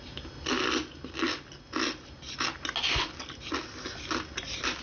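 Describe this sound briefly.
Close-miked mouth sounds of a person eating: rapid wet chewing and lip smacking.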